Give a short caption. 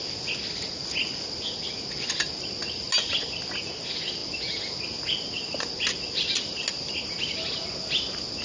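Insects chirring in a steady, high, even drone, over a wood campfire crackling with scattered small clicks and a few sharper pops and knocks.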